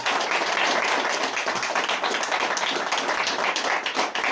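Small audience clapping and applauding, many hands in quick overlapping claps.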